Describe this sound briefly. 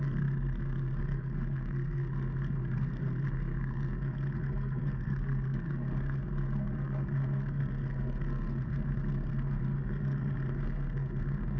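Engine of a 2019 Can-Am Maverick Trail 800 side-by-side, a Rotax 800 V-twin, running at a steady speed on a trail: a constant, even drone with little change in pitch.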